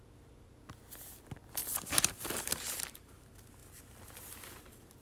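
Rustling and scraping as plastic paint cups are handled, set down and picked up. The sounds come in a short cluster, loudest in the middle, then fade to a faint hiss.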